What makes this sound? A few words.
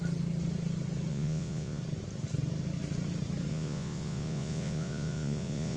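vehicle engine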